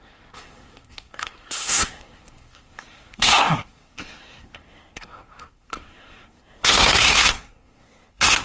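Impact wrench hammering in several short bursts, the longest about six and a half seconds in, breaking loose the stuck castle nut that holds a motorcycle fork's cartridge valve assembly, which would not turn with a hand wrench.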